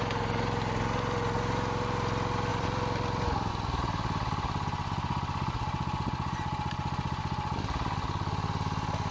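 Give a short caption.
Small petrol engine of a Ferrari walk-behind tractor running steadily while it drives a BCS rotary tiller through the soil.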